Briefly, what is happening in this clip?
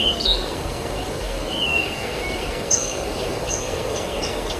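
Small birds chirping and trilling repeatedly over a faint steady background hiss.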